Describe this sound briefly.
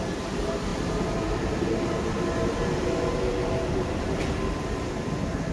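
Seibu 2000 series electric train running, heard inside the car.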